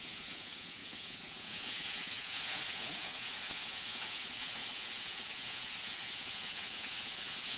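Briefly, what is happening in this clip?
Marinated boneless chicken thighs sizzling on the hot grates of a gas grill.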